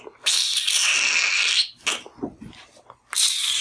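A man steupsing: air sucked in through the teeth in a long hiss, twice. The first lasts about a second and a half and starts about half a second in; the second starts near the end. It is the Trinidadian steups, a sign of annoyance, disgust or disagreement.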